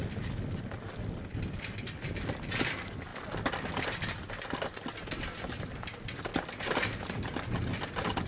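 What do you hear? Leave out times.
Mountain bike rattling and clattering down a rocky dirt trail: tyres crunching over stones and gravel, with many irregular metallic clicks and knocks from the bike over a constant rumble.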